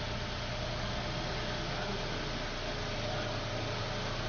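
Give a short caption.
Toyota Vitz's 1000 cc inline three-cylinder engine idling steadily.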